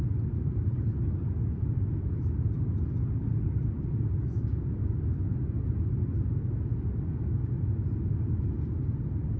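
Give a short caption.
Airbus A350-900 cabin noise during descent, heard from an economy window seat behind the wing: a steady low rumble of the Rolls-Royce Trent XWB engines and airflow.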